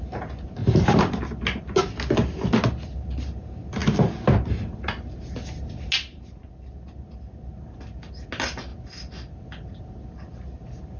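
Handling noise on a bed: a run of soft knocks and rustles of bedding and fabric, with a small object handled, for the first half. After that, quiet room tone with a couple of light clicks.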